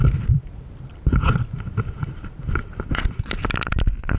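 Close-up handling noise from a chest-mounted camera on a kayak: irregular knocks, scrapes and clicks in clusters, densest near the end, then an abrupt cut-off.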